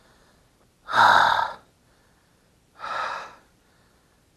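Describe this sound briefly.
A man breathing hard.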